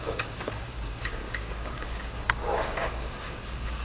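Scattered light clicks and taps of writing in a quiet room over a low hum, with one sharper click about two and a half seconds in.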